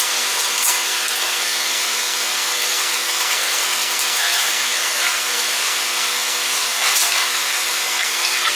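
Steady machine hiss from a DLP resin 3D printer with faint humming tones, broken by a few light clicks, about half a second in and near the end.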